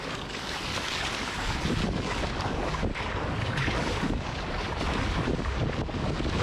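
Paddle strokes splashing and river water rushing past a slalom kayak's hull as it is paddled hard through current, with wind buffeting the microphone.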